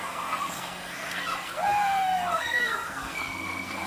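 High, short voice calls and squeals rising and falling in pitch, the loudest one falling slowly about two seconds in. Under them runs a steady low hum of carnival ride machinery.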